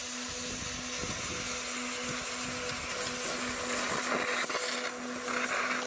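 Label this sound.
fireworks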